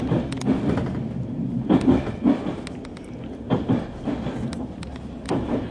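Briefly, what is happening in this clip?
Train running on the rails.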